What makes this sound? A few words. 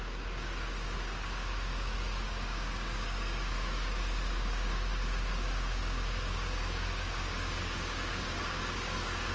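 diesel truck engine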